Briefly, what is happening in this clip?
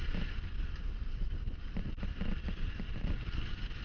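Hero XPulse 200 single-cylinder motorcycle ridden over a bumpy brick-paved lane, heard through the rider's lavalier mic: a steady engine and wind rumble with irregular jolts from the bricks.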